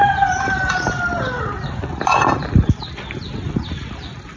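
Rooster crowing: one long call that slides slowly down in pitch and trails off about one and a half seconds in. A brief, loud, harsh sound follows about two seconds in, and faint quick chirps repeat high up throughout.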